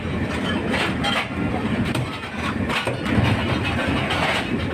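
An engine running steadily, with irregular knocks and clatter over it.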